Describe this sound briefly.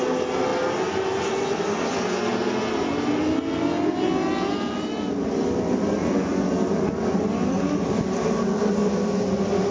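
A field of winged sprint cars racing on a dirt oval, many engines revving at once, their pitches rising and falling as the cars accelerate down the straights and lift for the turns.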